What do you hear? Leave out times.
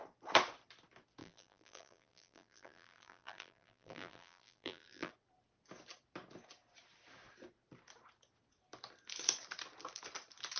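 Plastic shrink wrap crinkling and crackling as it is picked at and pulled by hand, in irregular bursts with sharp snaps.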